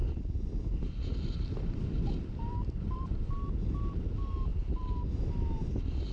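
Wind buffeting the microphone during a paraglider flight, with a flight variometer beeping: short beeps about two a second, their pitch rising and then falling, the vario's climb signal that the glider is in lift.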